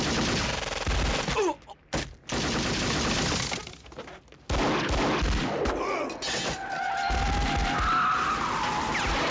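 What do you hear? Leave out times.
Long bursts of automatic gunfire in a film shootout, broken by brief pauses, with bullets striking a car.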